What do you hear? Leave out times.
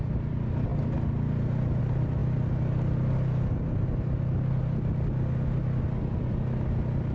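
ATV engine running steadily at a constant riding speed, with an even, unchanging pitch.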